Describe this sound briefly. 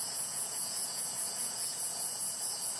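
Chorus of singing insects: a high, evenly pulsing trill, with a steady thin tone lower down.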